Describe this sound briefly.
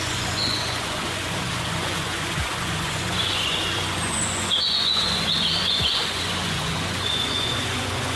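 Steady trickle of running water.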